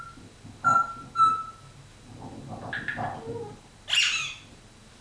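African grey parrot vocalising: two short, clear whistles about a second in, then a soft mumbled chatter, then one harsh squawk shortly after four seconds.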